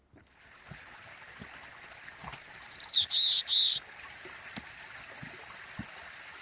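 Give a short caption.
Birds calling.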